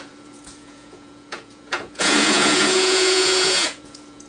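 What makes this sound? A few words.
cordless drill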